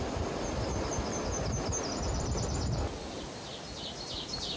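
Small songbirds singing: quick runs of short, high, repeated chirping notes over a low rumbling outdoor noise that changes abruptly about three seconds in.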